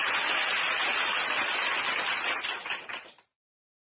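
Applause from a crowd, dense and steady, tapering off and cutting out about three and a half seconds in.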